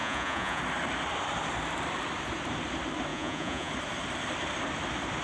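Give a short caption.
Rock-crushing site at work: a Komatsu PC360LC excavator's diesel engine and hydraulics running beside a mobile jaw crusher, a steady rumble with rattling of rock.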